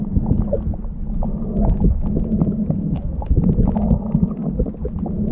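Muffled underwater sound picked up by a GoPro camera in its waterproof housing: a steady low rumble of moving water. Many sharp clicks, scattered at first and much more frequent from about one and a half seconds in.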